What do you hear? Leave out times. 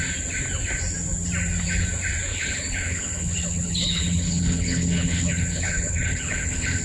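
Tropical forest ambience: a steady high-pitched insect drone and a fast pulsing trill.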